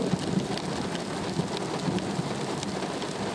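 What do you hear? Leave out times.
Steady rain falling on wet pavement.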